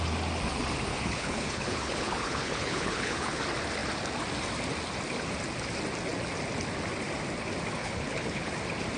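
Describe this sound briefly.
Creek water rushing over rocks and small cascades, running full after rain.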